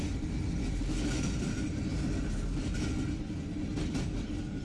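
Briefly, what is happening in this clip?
A tram running along its tracks, heard from inside the passenger compartment: a steady low rumble.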